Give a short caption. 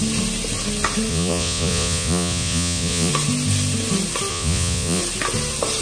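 Curry leaves, chopped green chillies and garlic paste sizzling in hot oil as a tempering for dal, stirred with a wooden spatula that scrapes and clicks against the pan now and then.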